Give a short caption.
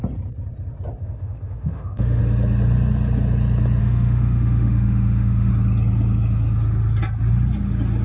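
Diesel engine of heavy earthmoving equipment running and changing revs under load.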